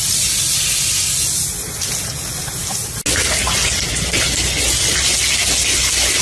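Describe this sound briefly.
Water hissing from a garden hose spray nozzle onto a horse's coat.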